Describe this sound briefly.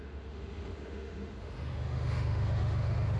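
CSX diesel freight locomotives passing close by with their engines working, a loud steady low rumble.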